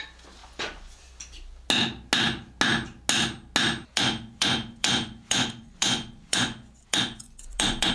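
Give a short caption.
Hand hammer striking steel on an anvil: a few spaced blows.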